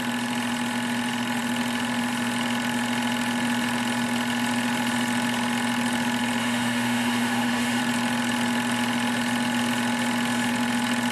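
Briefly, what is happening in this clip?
Sears Tower home-movie projector running, its motor giving a steady, even buzzing hum with no change in speed.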